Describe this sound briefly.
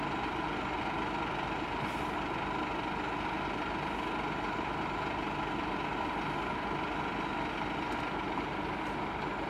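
Diesel engines of Scania fire trucks idling steadily at the kerb.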